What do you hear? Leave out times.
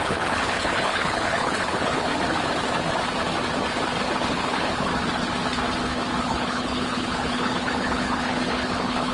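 Water gushing in strong streams from two PVC pipe outlets and splashing onto wet ground and leaves, a steady rushing noise.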